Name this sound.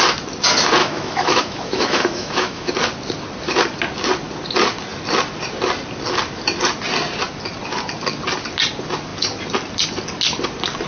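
chewing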